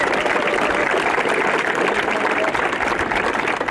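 Crowd applauding.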